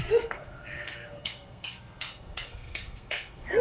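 Scissors snipping repeatedly: a run of about seven crisp clicks at roughly three a second, with a short vocal sound near the start and another near the end.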